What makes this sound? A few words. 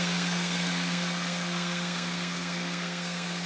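angle grinder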